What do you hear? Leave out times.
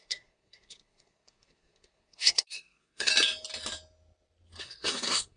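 Steel parts clinking and knocking as a welded square-tube frame and flat steel bars are handled and set down on a metal workbench.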